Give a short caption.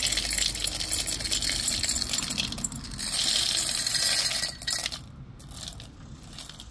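Smooth black pebbles poured into a concrete bowl, clattering in several pours.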